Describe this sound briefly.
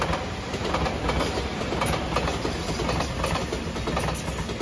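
A JR Shikoku 8000-series electric limited express passing at speed. Its noise swells as it approaches.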